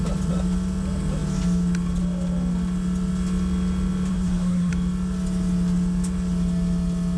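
Single-turbo Dodge Stealth race car's V6 engine running steadily while the car rolls slowly, heard from inside the stripped, caged cabin as a steady drone. The pitch steps up slightly about one and a half seconds in.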